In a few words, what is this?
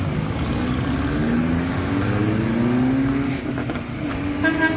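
car horn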